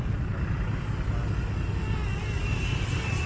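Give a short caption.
FW450 electric RC helicopter in flight: a steady rotor and motor hum with a thin, high motor whine held level throughout.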